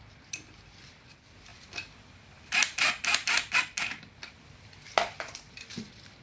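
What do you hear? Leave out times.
Steel parts of a brake lathe's support link being handled by hand.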